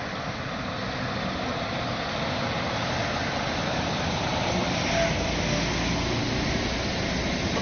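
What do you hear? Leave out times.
Heavy truck's diesel engine and a multi-axle low-loader trailer passing slowly at close range, with engine and tyre rumble growing louder as the rig draws near.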